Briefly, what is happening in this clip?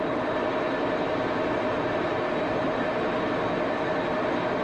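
Baby Axelson lathe running under power, turning an aluminum bar and taking a cut: a steady machine drone with a constant whine held at one pitch.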